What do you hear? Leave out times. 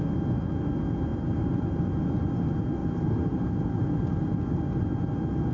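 Steady in-flight cabin noise of a Boeing 747SP over the wing: a dense rumble of engines and airflow with a steady whine, on approach with the flaps extended.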